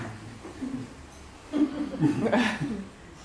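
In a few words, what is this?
clapping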